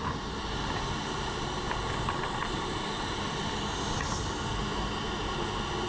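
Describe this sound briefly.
Automotive paint spray gun hissing steadily while a control coat of metallic basecoat is sprayed.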